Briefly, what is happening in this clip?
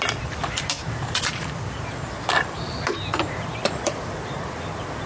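A Steller's jay picking through peanuts in a stainless-steel bowl: irregular sharp clicks and knocks of shells against the bowl.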